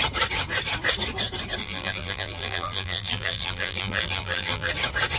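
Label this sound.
knife sharpening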